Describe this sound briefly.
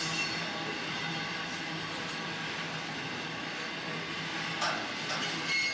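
Freight train cars rolling past on steel rails in a steady rumble.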